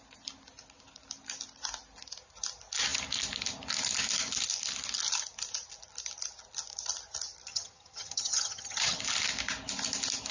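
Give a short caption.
Plastic sleeves around bundles of banknotes crinkling and rustling as the bundles are picked up and flipped by hand.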